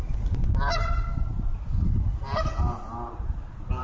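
Canada goose honking: a short honk about a second in, then a longer run of broken honks about two and a half seconds in.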